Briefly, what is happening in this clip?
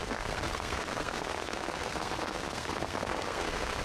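Steady heavy rain falling and pattering on nearby surfaces, an even hiss throughout.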